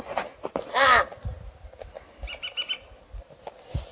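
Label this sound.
crow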